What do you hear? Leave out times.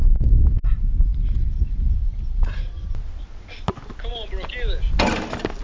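Basketball being dribbled and dunked on an outdoor court.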